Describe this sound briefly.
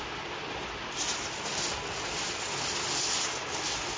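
Thin plastic wrapping crinkling and rustling as it is handled and pulled off a clear phone case.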